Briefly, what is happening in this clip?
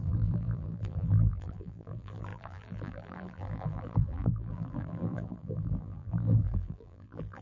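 Water sloshing against a small boat's hull.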